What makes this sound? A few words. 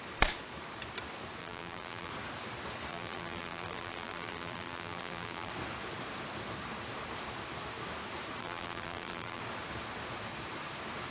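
hammering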